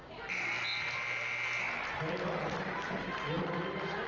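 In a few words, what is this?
buzzer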